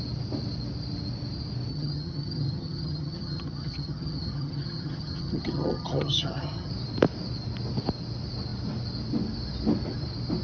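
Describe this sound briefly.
Insects trilling in the background.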